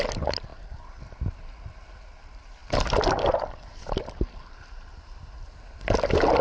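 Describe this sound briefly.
Small sea waves break over a rocky shelf and wash over a camera sitting at the waterline.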